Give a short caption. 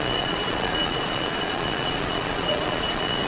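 Underground metro station ambience.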